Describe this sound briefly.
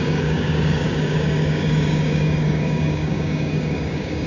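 Cessna 750 Citation X's twin rear-mounted Rolls-Royce AE 3007 turbofans at taxi power: a steady jet whine over a low hum.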